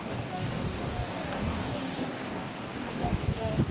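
Indistinct background voices of people talking, heard over a steady outdoor hiss.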